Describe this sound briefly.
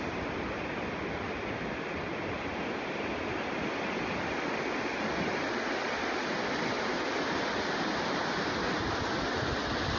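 Ocean surf breaking on a sandy beach, a steady wash of noise without distinct separate crashes.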